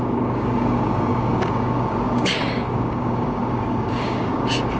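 Steady machine hum, as from an idling engine or a ventilation unit, with a few light clicks and a short hiss about two seconds in.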